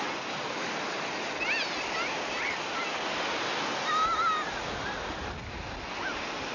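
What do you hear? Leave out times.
Ocean surf breaking and washing onto a sandy beach, a steady rush that swells now and then, with wind buffeting the microphone.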